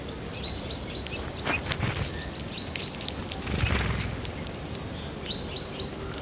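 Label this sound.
songbird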